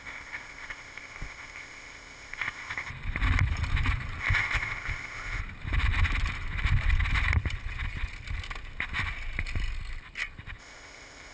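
Mountain bike riding down a rough dirt trail: rattling and sharp knocks from the bike over bumps, with a low rumble of wind and ground noise. It is loudest through the middle and dies down near the end as the bike comes to a stop.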